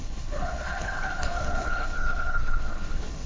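A single long pitched animal call, starting about half a second in, rising slightly at first and then held for about two and a half seconds.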